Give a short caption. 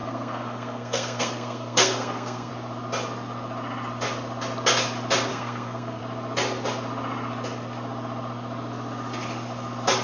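LG microwave oven running with a steady hum while popcorn kernels pop inside a paper bag, sharp scattered pops.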